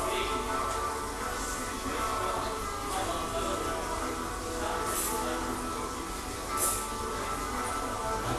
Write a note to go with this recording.
öz urfa ocakbasi, altenessener str. 381, 45326 essen